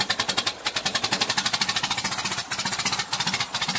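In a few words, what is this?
tractor engine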